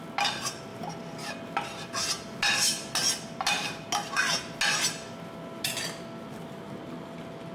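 Stainless-steel saucepan scraped and knocked against a wire-mesh sieve as thick blended sauce is poured and scraped into it: a run of metallic scrapes and clinks lasting about five seconds, then quieter.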